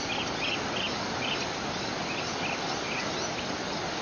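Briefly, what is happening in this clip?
Riverside ambience: a steady wash of running river water under a constant high insect buzz.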